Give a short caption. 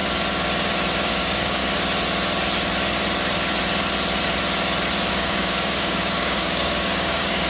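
Steady hum and hiss of running machinery, with several constant tones and no change in level.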